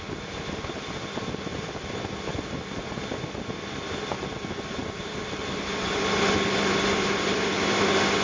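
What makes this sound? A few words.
boat engine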